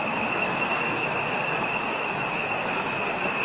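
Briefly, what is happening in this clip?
Steady, high-pitched insect drone in tropical forest: a continuous shrill whine at two pitches over an even hiss, unchanging throughout.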